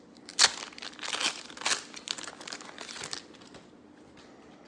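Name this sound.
foil wrapper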